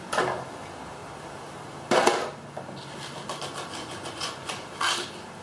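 Small hardware being handled for fitting a door latch: a few sharp knocks and clatters, the loudest about two seconds in, with a quick run of light clicks between about three and five seconds in.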